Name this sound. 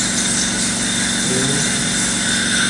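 dental suction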